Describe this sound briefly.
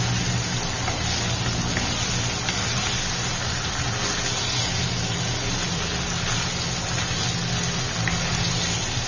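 Spiced onion and yogurt masala sizzling steadily in a nonstick pan as boiled eggs are stirred through it with a wooden spatula, with a steady low hum underneath.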